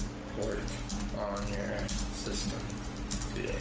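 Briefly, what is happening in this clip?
Computer keyboard typing: a run of quick, irregular keystrokes as a sentence is typed out, over a steady low hum.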